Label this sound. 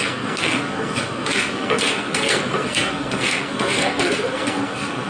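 spatula scraping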